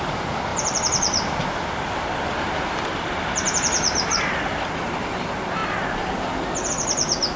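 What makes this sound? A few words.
songbird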